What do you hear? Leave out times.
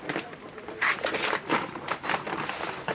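Plastic bags and a soil sack rustling and crinkling as they are handled, in irregular short crackly bursts.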